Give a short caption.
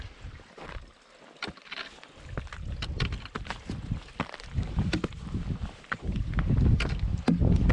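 Irregular gusts of wind rumbling on the microphone, with crunching footsteps on gravel and snow.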